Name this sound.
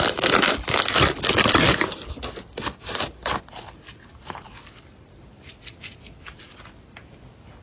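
slime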